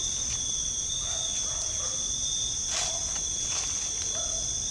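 Steady, high-pitched chorus of night insects such as crickets, with a single sharp click about three seconds in.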